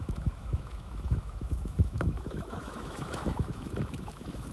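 Wind buffeting the microphone in an open canoe on a river, with irregular small splashes and knocks from paddling and water against the hull.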